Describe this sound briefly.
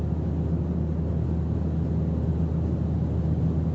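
Steady low rumble with a faint hum.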